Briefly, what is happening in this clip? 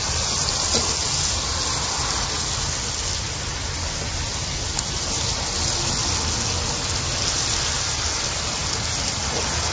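Wet potato pieces sizzling in hot masala in a kadhai over a wood fire.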